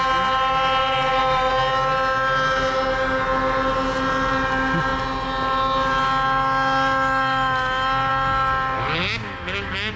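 Snowmobile engine running at a steady high pitch under throttle while the sled climbs through deep powder. About eight and a half seconds in it eases off, getting quieter, and the pitch wavers up and down.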